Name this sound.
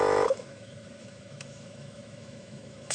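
tire inflator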